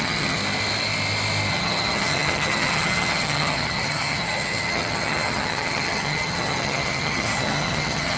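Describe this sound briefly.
Corded rotary polisher running at low speed, about 1000 rpm, with a foam buffing pad on truck paint: a steady motor whine.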